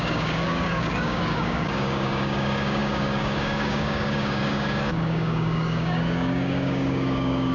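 M4 Sherman tank running loud and steady as it drives along a dirt track, its engine note and track noise heard from on top of the hull. The engine tone shifts abruptly in pitch three times.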